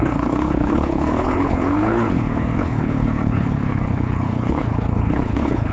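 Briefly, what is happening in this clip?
450cc single-cylinder four-stroke dirt bike engine running under way.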